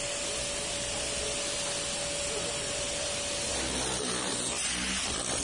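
Car-wash pressure washer running with a steady hiss and a faint steady whine. About three and a half seconds in, its motor hum grows louder.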